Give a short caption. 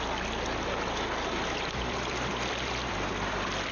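Shallow, fast river rushing and splashing over rocks: a loud, steady wash of white-water noise.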